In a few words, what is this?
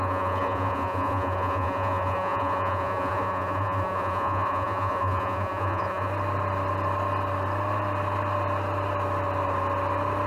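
snowmobile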